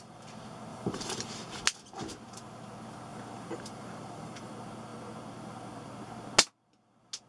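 Umarex Buckmark .177 spring-piston air pistol: a few sharp handling clicks early on, then one sharp shot about two-thirds of the way through as a pellet is fired through a chronograph.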